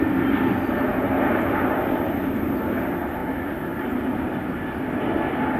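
Airbus A320neo's CFM LEAP-1A turbofan engines running at takeoff thrust during the takeoff roll, a steady jet roar that eases off slightly in loudness.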